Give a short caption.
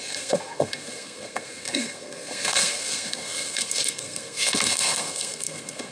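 Scattered clicks and taps of a screwdriver and plastic parts being worked around an exposed steering column, as someone tries to remove a damaged ignition cylinder.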